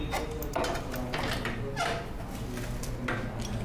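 A spanner and the Bajaj Pulsar 220F's oil cooler being handled as the cooler is unbolted and lifted off, giving a few scattered sharp clicks and knocks, the loudest about three-quarters of a second in.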